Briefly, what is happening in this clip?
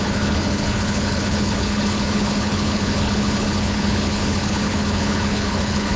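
Combine harvester's diesel engine running steadily at working speed: a deep, even hum with fainter higher tones above it, with no change in speed.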